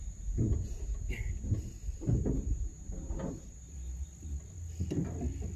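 Steady high-pitched trilling of night insects, typical of crickets, with irregular low rumbles and soft knocks from movement near the microphone.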